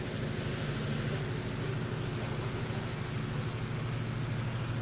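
Diesel engine of roadworks plant running steadily, a low even hum that grows louder near the end.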